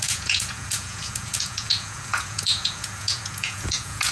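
Mustard seeds popping in hot coconut oil in an iron kadai: irregular sharp pops, about three a second. This is the tempering stage, the sign that the oil is hot enough.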